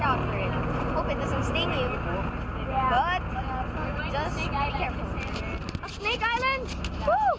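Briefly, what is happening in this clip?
Tour boat's engine running with a steady low drone.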